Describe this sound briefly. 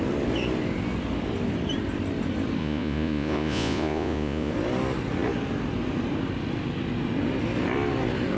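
Motorcycle engine running in slow stop-and-go traffic, its pitch rising and falling again and again as the throttle is opened and closed, over the steady rumble of surrounding traffic.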